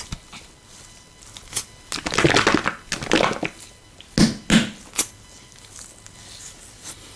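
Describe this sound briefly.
A plastic squeeze bottle of pancake batter shaken in gloved hands.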